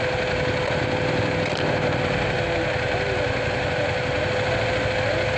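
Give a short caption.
Buell 1125R's V-twin engine idling steadily while the bike stands still.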